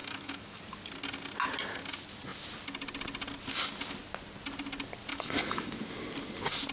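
Fingers working and pulling the scored outer sheathing off a 12-gauge speaker cable: a run of small crackles and ticks, with one sharper click about one and a half seconds in.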